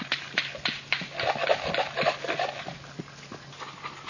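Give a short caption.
Hoofbeats of a yearling horse trotting loose on grass.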